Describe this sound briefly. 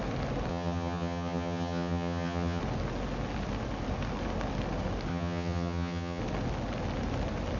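Steady rain falling on a river's surface, a dense hiss of drops.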